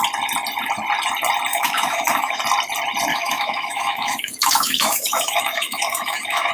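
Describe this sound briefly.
Kitchen tap running into a stainless steel sink while kitchen scissors are rinsed under the stream, with irregular splashes and clicks as the scissors are turned and handled.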